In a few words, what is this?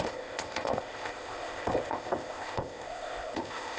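hammer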